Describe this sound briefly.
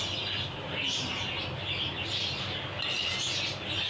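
Small birds chirping over and over in quick short calls, with light clinks of a metal spoon against a glass serving bowl.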